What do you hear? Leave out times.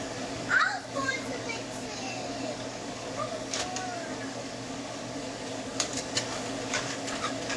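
A wire whisk clicking and scraping against a bowl now and then, over a steady low hum, with a few brief stretches of voices.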